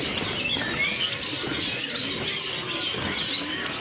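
Many caged birds chirping at once, a dense overlapping chatter of short high calls, with Java sparrows close by.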